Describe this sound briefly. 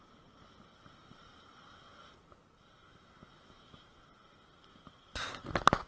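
Bicycle rolling along a paved lane with a steady faint whine.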